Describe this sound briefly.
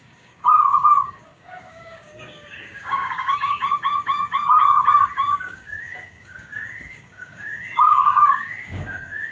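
Zebra dove (perkutut) cooing.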